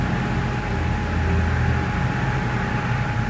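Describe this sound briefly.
Steady background noise: an even hiss with a faint constant hum and a low rumble that swells a few times.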